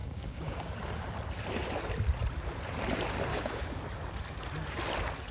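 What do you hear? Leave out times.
Sea water sloshing and swishing in uneven surges as a person wades waist-deep through calm water, under a steady low rumble of wind on the microphone.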